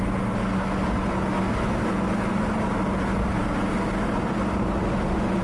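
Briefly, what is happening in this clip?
Car travelling along a highway: a steady low engine drone with a constant rush of road and tyre noise.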